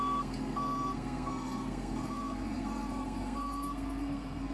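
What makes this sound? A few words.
warning beeper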